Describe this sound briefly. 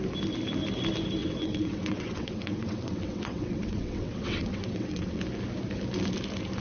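A wooden stick clicking and scraping against a paniyaram pan as the paniyarams are turned over one by one, over a faint crackle of frying oil.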